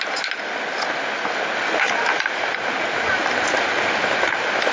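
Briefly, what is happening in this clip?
A hatchet splitting small softwood kindling sticks on a wooden board.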